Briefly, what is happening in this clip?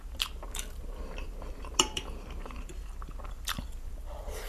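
Close-miked chewing of a mouthful of homemade meat cutlet.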